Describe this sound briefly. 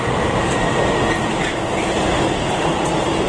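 A diesel-hauled intermodal container freight train passing at speed.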